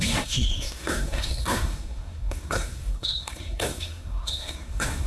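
Pickleball rally: sharp, irregularly spaced pops of paddles striking a plastic pickleball, mixed with the ball bouncing on the court.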